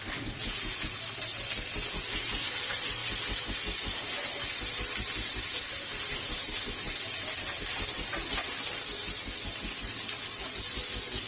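Goat chops sizzling in hot oil in a frying pan, a steady hiss, with a few faint clicks as a spatula turns them.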